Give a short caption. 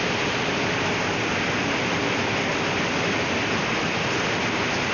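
Pneumatic comber waste collection system in a spinning mill, running: a steady, loud rush of air and machinery through the overhead suction ducting, with a faint steady hum underneath.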